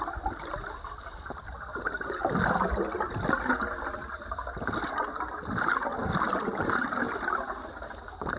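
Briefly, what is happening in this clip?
Muffled, churning water noise picked up underwater through a camera housing, with irregular low knocks.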